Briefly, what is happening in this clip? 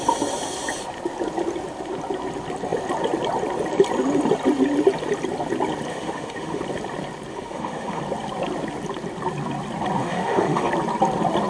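Scuba diver breathing through a regulator underwater.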